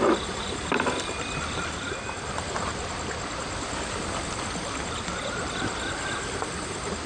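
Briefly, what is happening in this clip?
Scattered sharp clicks and a quick run of light ticks from cooking utensils being handled, over a faint outdoor background with a steady thin high-pitched whine.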